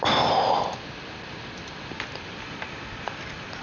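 A few faint, single computer mouse clicks at irregular intervals, after a short breathy rush of noise near the start.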